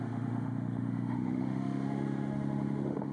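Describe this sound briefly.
Motorboat engine running hard at steady high revs, under load while dragging a grounded boat off a sandbar.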